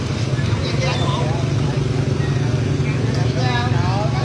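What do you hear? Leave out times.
Steady road-traffic rumble.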